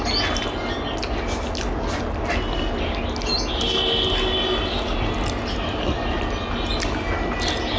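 Eating sounds: irregular short clicks and smacks of chewing and of food being handled, over a steady low background rumble.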